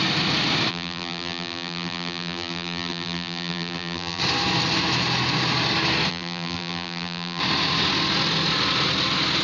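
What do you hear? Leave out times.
A forage harvester cutting maize for silage and a tractor running alongside it, a loud, steady machinery drone of diesel engines and cutting gear.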